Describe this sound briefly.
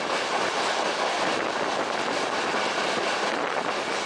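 Regional train running along the line, heard from an open window: a steady rush of wheel and rail noise mixed with wind buffeting the microphone.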